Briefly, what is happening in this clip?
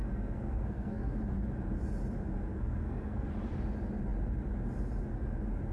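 Steady low road and tyre rumble heard inside the cabin of a BMW i4 M50 electric car cruising along an open road.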